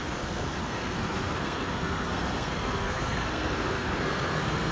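Steady street traffic noise, the even hum of road vehicles going by.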